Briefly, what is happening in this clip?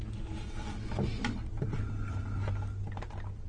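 An old, stiff line cord being twisted and pulled through the strain-relief opening of a plastic case: scattered small clicks, scrapes and rubbing.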